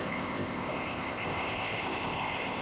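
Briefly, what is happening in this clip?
Boeing 767-300F freighter's General Electric CF6-80C2 turbofans spooling up for takeoff.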